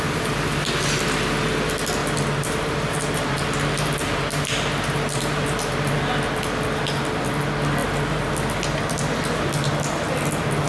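Rain falling on a wet asphalt platform, drops splashing into puddles as a steady hiss with many small sharp drip clicks. A steady low hum runs underneath.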